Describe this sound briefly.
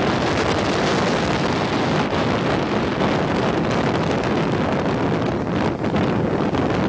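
Steady, loud roar of a jet airliner's engines as it rolls out down the runway after landing, mixed with wind buffeting the microphone.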